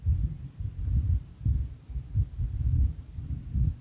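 Wind buffeting the microphone: an uneven low rumble in gusts, swelling and dropping several times.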